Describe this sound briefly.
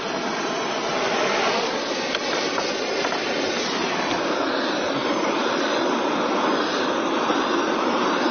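Acetylene torch flame hissing steadily as it heats a zircaloy fuel-rod tube until it glows cherry red.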